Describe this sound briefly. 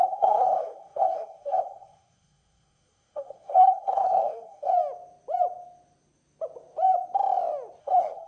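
Spotted dove cooing.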